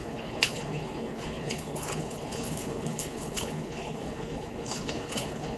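Crispy fried black bass being pulled apart with the fingers and bitten: scattered sharp crackles and crunches of the fried skin and fins, over a steady low hum.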